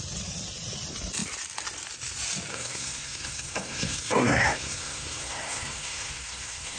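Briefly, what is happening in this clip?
Chicken pieces sizzling in a wire grill basket over a wood stove's fire, a steady frying hiss.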